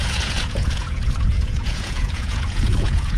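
Wet water weeds and debris rustling and crackling as hands sort through them on a fishing net, with a trickle of water and a steady low rumble.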